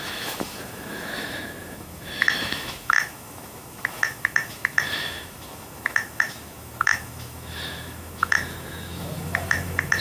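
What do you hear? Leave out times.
Typing on a phone's touchscreen keyboard: scattered short, soft clicks at uneven spacing, one for each key tap.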